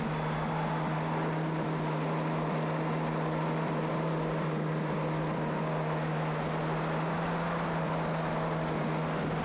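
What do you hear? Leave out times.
Kawasaki SX-R 1500 stand-up jet ski's four-cylinder four-stroke engine running at a steady cruising throttle, with water rushing along the hull.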